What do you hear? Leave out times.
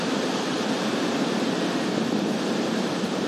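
Ocean surf breaking on a sandy beach: a steady rush of waves, with wind.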